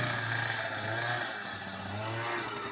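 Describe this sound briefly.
Yamaha Vino 50 scooter's small single-cylinder engine running just after it starts, blipped a few times with rising revs while standing.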